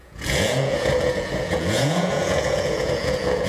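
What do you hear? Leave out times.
BMW M135i's turbocharged 3.0-litre straight-six idling through an Armytrix valved exhaust.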